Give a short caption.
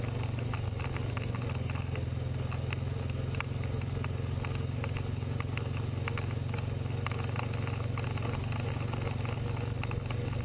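ATV engine running steadily as the four-wheeler rolls along a dirt trail, with many small rattles and clicks throughout.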